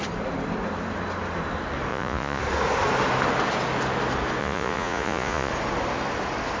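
City street traffic: a steady wash of vehicle noise that swells as a vehicle passes about three seconds in.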